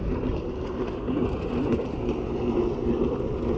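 Steady low wind rumble on the microphone, with a faint broken murmur above it.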